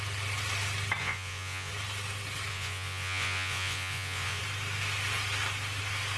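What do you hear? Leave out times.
Choy sum sizzling in a hot frying pan as it is stir-fried with wooden chopsticks, the hiss swelling now and then as the greens are turned.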